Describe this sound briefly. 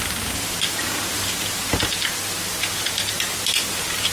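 Scattered light clicks and taps of hard plastic model-kit parts being handled and pressed together, faint and at irregular intervals, over a low steady hum.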